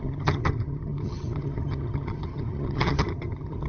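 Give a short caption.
Bicycle riding at speed on a paved trail: steady rumble and hum of the tyres rolling.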